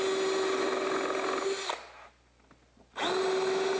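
Power drill boring pilot holes in plywood with a #8 countersink pre-drill bit. It runs steadily, winds down and stops about two seconds in, then spins up again a little over three seconds in for the next hole.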